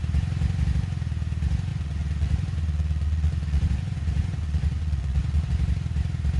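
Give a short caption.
2002 Honda Magna VF750C's liquid-cooled V4 engine idling steadily through its twin mufflers just after a cold start.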